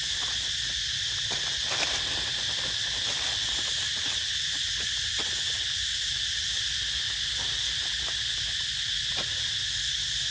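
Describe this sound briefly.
Steady, shrill chorus of forest insects, with a few short clicks scattered through it.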